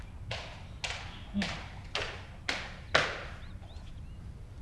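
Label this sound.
footsteps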